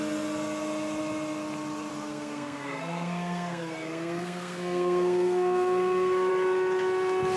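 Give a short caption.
Electric radio-control model airplane in flight: a steady motor-and-propeller whine.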